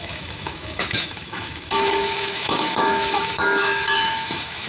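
Sardine and egg filling frying in a wok with a light sizzle. From about one and a half seconds in, a metal spatula stirs and scrapes it, and each stroke knocks the pan so it rings at the same few tones.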